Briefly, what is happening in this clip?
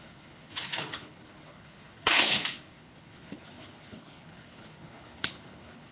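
Irregular knocks, clicks and clatter of clamps and wood being handled in a workshop glue-up.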